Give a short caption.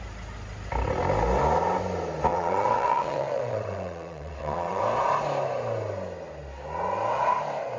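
Maruti Suzuki Baleno's 1.3-litre four-cylinder turbodiesel running through a straight-pipe exhaust with the muffler deleted. It idles with a low rumble.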